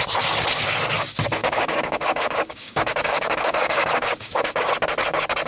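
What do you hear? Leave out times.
Felt-tip marker writing quickly: a steady run of scratchy strokes with short pauses between them and an occasional sharp tap.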